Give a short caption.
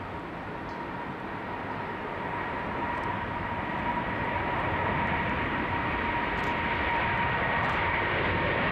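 Boeing 777's twin jet engines running at high power on the runway.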